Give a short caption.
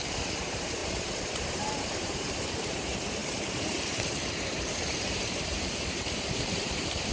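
Fast mountain stream rushing over boulders and small rapids, a steady rushing noise.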